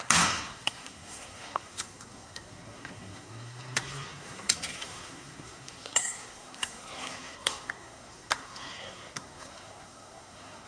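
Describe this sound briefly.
Soldering iron and small metal tools clicking and tapping against a TV power-supply circuit board while a suspected shorted diode is desoldered. Scattered sharp clicks.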